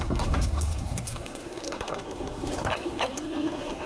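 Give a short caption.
Scattered light clicks and rustles of hands handling a trailer wiring harness and zip ties against a truck's frame.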